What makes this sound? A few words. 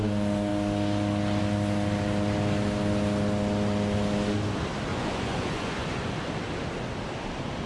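ship horn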